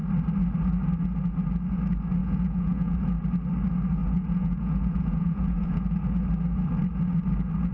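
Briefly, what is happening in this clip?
Steady rush of wind and tyre noise from a road bike riding at speed on smooth asphalt, picked up by a bike-mounted action camera, heavy and muffled in the low end.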